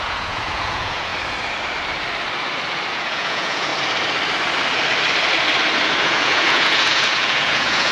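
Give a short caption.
Beyer-Garratt AD60 articulated steam locomotive No. 6029 hauling a passenger train past.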